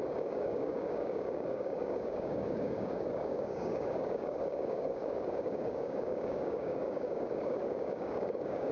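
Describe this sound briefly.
Steady in-flight noise of a Raptor 1600 FPV electric model plane as picked up by its onboard GoPro Hero 3 in its housing: a muffled, even rush of airflow and propulsion noise, with a few faint brief hisses.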